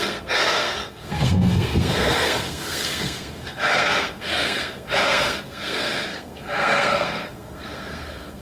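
A young man breathing hard and fast, a quick series of loud, ragged breaths in and out, about one a second or faster, as he tries to calm down from a panic.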